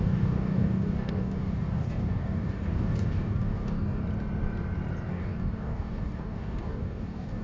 菜園海洋牧場遊客碼頭, Magong City - In the dock
In the dock, Waves and tides, Wind
Zoom H6+Rode NT4
Penghu County, Magong City